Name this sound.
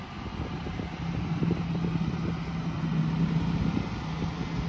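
car engine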